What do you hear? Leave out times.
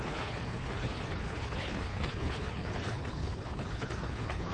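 Sodikart rental kart's engine running hard at racing speed, heard on board with wind buffeting the microphone.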